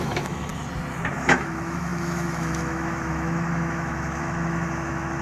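Daewoo Solar 130 wheeled excavator's diesel engine and hydraulics running steadily as the arm swings and the bucket lowers to dig, a constant hum with a few held tones. Two sharp knocks sound in the first two seconds, the louder one about one and a half seconds in.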